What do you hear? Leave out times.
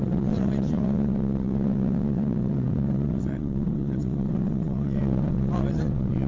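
Jet boat engine running steadily at speed, heard from on board over rushing water.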